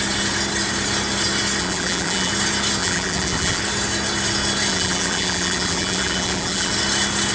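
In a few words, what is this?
engine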